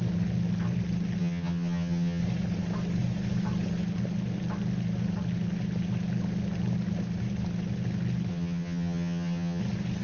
ERM fieldwork -Ohakvere settebassein 1
pumped mine water drains emptying into the basin
Ida-Virumaa, Estonia, 5 July 2010, 12:32